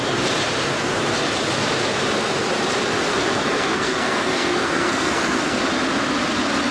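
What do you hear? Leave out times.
Paris Métro MP59 rubber-tyred train pulling into the station.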